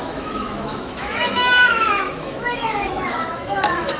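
Dining-room chatter of many voices, with one high-pitched voice calling out, its pitch rising and falling, about a second in. A short sharp click comes near the end.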